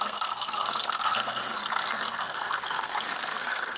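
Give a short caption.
Vinegar pouring in a thin stream through a plastic funnel into a half-litre plastic bottle: a continuous trickling splash whose pitch rises slightly as the bottle fills.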